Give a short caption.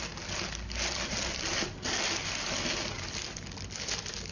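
Tissue paper and a clear plastic bag crinkling and rustling as a shoe is unwrapped from its box, with many small crackles and clicks.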